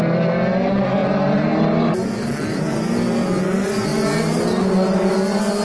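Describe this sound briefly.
Euroformula Open single-seater race cars' engines running hard past the chicane.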